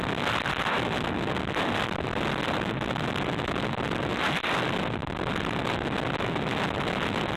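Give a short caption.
Continuous heavy wind rush and rattle on an onboard camera's microphone as it moves fast down a rough dirt trail, with no engine note.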